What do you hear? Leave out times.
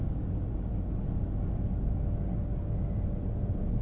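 Hino P11C straight-six diesel of a 2001 Hino Blue Ribbon City non-step city bus running under way, heard from inside the cabin. A deep steady rumble, with the engine note drifting gently up and down as the bus drives. A half-open window lets the engine sound in directly.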